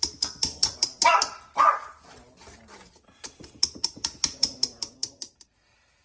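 Wire whisk beating thick biscuit dough in a stainless steel mixing bowl, clinking against the bowl about five times a second and stopping near the end. A dog barks twice at about one and one and a half seconds in.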